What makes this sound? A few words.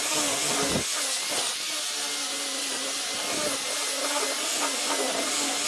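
power tool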